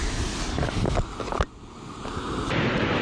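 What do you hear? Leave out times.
Wind and surf noise on the microphone.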